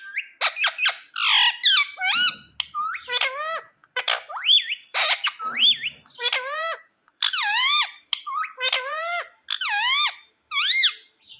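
Indian ringneck parrot giving a rapid series of short, high-pitched squeaky calls, many of them swooping down and back up in pitch.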